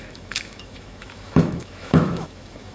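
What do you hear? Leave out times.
Cleaver chopping tofu on a wooden chopping block: about half a dozen separate knocks of the blade on the wood.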